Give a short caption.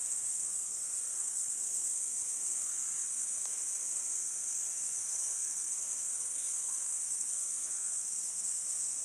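Cicadas buzzing in a steady high-pitched summer chorus that holds unbroken throughout.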